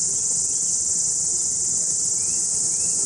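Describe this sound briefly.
Cicada singing.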